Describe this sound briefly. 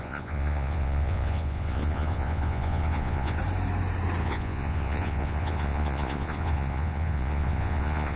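Heavy diesel earthmoving machinery running steadily with a low engine drone.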